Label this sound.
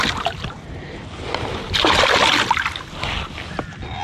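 fish splashing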